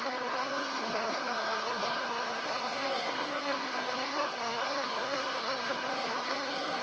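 Radio-controlled scale model hydraulic excavator slewing, its electric hydraulic pump and motors whirring steadily, with a faint low hum that shifts a little in pitch.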